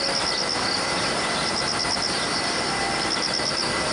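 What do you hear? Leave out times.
Outdoor ambience of insects chirping in short pulsed trains, repeating over and over above a steady faint hiss.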